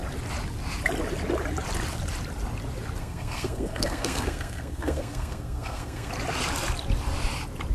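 Kayak paddle splashing and dripping in the water at irregular moments, over a steady low rumble of wind on the microphone.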